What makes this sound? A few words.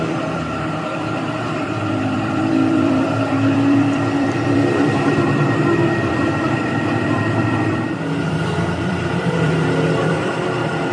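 metal clinks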